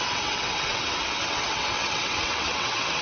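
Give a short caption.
Band sawmill running, its blade sawing lengthwise through a mahogany log.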